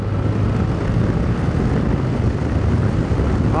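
Yamaha Tracer 7's CP2 689 cc parallel-twin engine running at road speed, a steady low engine note under rushing wind and road noise from the rider's point of view.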